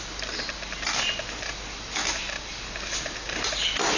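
Computer mouse button clicking as menus are pulled down: three short clicks about a second apart, over a low steady hum.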